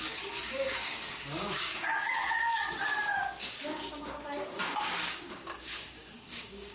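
Metal spoon clinking and scraping against a tin can as canned tuna is pressed to drain its oil, with the sharpest clink about four and a half seconds in. A rooster crows once, a long call lasting from about one and a half seconds in to nearly four.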